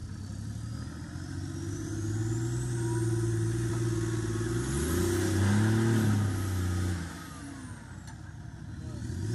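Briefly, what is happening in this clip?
Off-road 4x4 engines revving hard again and again, the pitch repeatedly rising and falling as the vehicles work through a steep muddy gully.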